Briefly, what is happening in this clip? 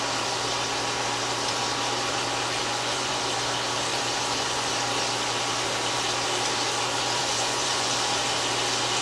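Steady mechanical hum with an even hiss over it: a portable countertop cooktop running with chicken breasts frying in the pan on it.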